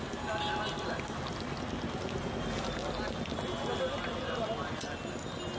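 Busy street-food stall: background chatter of several people over street noise, with a few sharp clinks of a metal spatula on the griddle near the end.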